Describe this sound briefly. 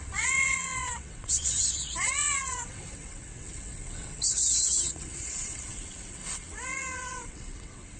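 A cat meowing for food.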